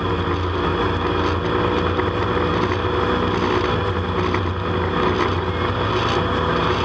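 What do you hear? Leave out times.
Jet boat's engine running hard at speed, a steady drone that shifts a little in pitch through the turns, over the rush of water spray and wind on the microphone.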